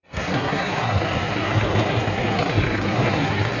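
Steady city street noise: passing traffic and people moving about around a parked car.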